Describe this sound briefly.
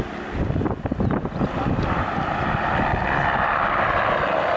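Bo 105 twin-turbine helicopter flying aerobatic manoeuvres overhead, its rotor and engines heard steadily with gusty, knocking buffeting on the microphone.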